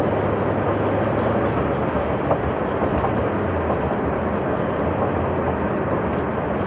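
Steady road and tyre noise with a low engine drone, heard inside a car's cabin while cruising at about 53 mph. The low drone eases off about four seconds in.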